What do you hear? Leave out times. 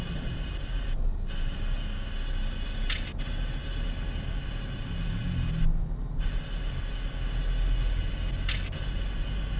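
Steady low rumble of a moving vehicle heard from inside the cabin.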